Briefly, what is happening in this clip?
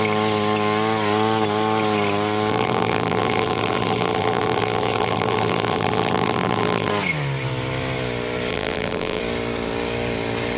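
Honda GX35 four-stroke brush cutter engine running at high revs with a steady high whine while its metal blade cuts weeds.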